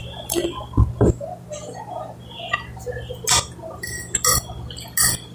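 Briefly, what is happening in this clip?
Eating sounds: a fork clicking and clinking against a glass plate now and then as roast chicken is picked apart by hand, a few irregular clicks and one louder knock.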